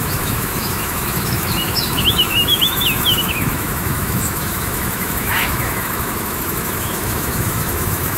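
A bird chatters in a quick run of high chirps about two seconds in, over a low, steady rumble of wind and the distant jet engines of a taxiing Boeing 747-8 freighter.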